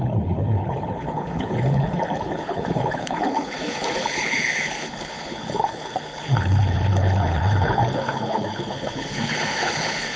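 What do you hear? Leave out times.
Scuba diver breathing through a regulator underwater.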